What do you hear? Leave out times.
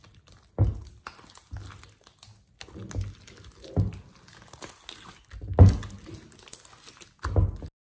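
Hands squeezing, stretching and folding thick slime in a glass bowl: a string of irregular sticky squishing noises, with several louder low thuds where the slime slaps back down.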